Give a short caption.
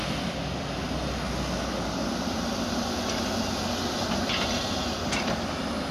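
Hyundai 220 crawler excavator's diesel engine running steadily under load as it digs soil and rock, with a few sharp knocks of the bucket and stones.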